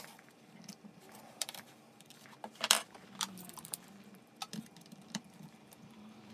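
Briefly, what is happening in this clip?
Handling and reassembly of a Panasonic EZ75A7 impact driver: scattered clicks, taps and rattles of its plastic housing and small parts being fitted together by hand.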